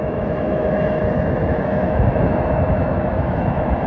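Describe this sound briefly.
Jet airliner engines running: a steady, loud rushing noise with a constant whine, holding level with no clear approach or fade.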